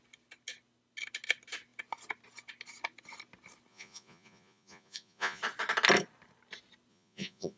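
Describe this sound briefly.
Small precision screwdriver backing out screws from a carbon-fibre quadcopter frame, with light handling of the frame and its parts.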